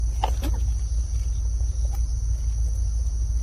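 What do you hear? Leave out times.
Outdoor ambience.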